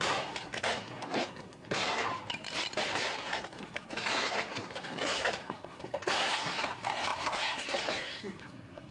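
Loud crunching and crashing in a series of sharp bursts, about one a second, as something is broken up, dying away near the end.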